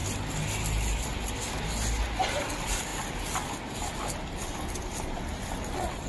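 Rainy city street ambience: a steady hiss of rain and wet road, with a low rumble of a passing vehicle about half a second in and scattered light taps.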